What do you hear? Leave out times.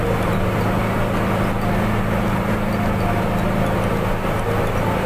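Steady engine hum and road noise of a city bus driving along at an even speed, heard from inside the cabin.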